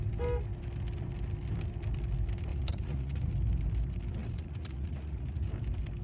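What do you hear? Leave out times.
Inside a moving car in the rain: a steady low rumble of engine and tyres on a wet road, with scattered ticks of raindrops hitting the car.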